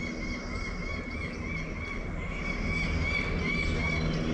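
Birds singing, with short chirping notes repeated several times a second, over a low steady hum.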